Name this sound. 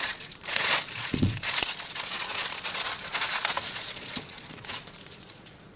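plastic bag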